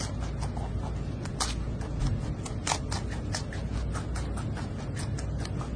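Giant panda crunching and chewing a bamboo shoot: a run of crisp, irregular cracks and crunches over a steady low background hum, the sharpest about one and a half and two and a half seconds in.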